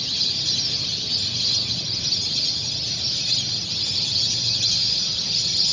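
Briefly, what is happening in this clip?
A dense, steady high-pitched chorus from a large flock of migratory birds calling as they circle overhead.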